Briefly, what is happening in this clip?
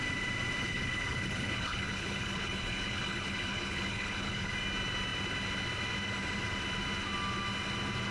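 Helicopter turbine engines and rotor running steadily, heard inside the cockpit: a constant high whine over a low drone.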